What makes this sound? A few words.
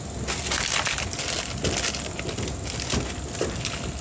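handling noise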